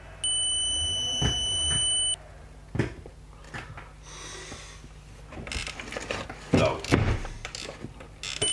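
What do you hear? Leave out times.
Electric motor run from a ZW-CT1 VFD inverter through a push-button remote station, with a steady high-pitched whine.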